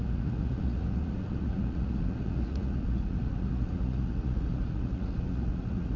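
Steady low rumble of a moving vehicle, heard from inside it.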